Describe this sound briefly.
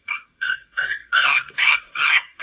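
Young Shih Tzu puppy whimpering in rapid runs of short, high-pitched cries that bend up and down. There are two bouts.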